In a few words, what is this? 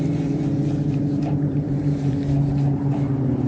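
boat engine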